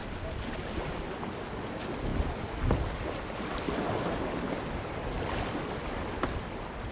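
Rushing whitewater of a river rapid, a steady hiss, with a few faint knocks scattered through it.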